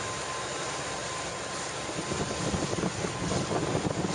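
Wind buffeting the microphone: a steady rushing hiss that turns gustier and louder from about two seconds in.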